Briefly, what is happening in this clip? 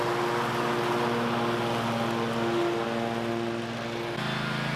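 Toro TimeCutter MyRide 54-inch zero-turn mower running at mowing speed, its engine and cutting deck working through grass. The engine note holds steady with slight wavers.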